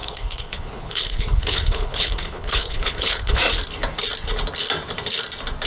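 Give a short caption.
Ratchet with a 10 mm six-point socket clicking in short, irregular runs as a nut is run down onto a bolt held still with an Allen key.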